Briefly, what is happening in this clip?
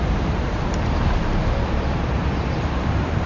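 Low, steady engine rumble of slow-moving road vehicles close by: a pickup truck and a tractor-trailer creeping along a street, with a few brief clicks and knocks.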